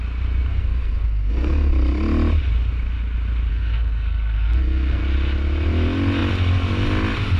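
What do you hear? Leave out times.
Enduro dirt bike engine running under way on a trail, its pitch rising and falling again and again as the throttle is worked, with clatter from the bike over the rough ground.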